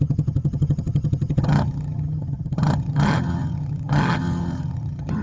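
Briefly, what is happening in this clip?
Suzuki Raider R150 Fi's single-cylinder four-stroke engine through an aftermarket motorcycle muffler.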